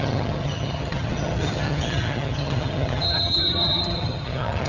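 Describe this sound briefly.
Basketball game on a hardwood gym court.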